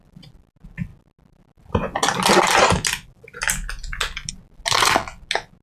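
Foil wrapper of a 2018-19 Donruss Soccer trading-card pack crinkling as it is handled and torn open, in several short crackling rustles starting about one and a half seconds in.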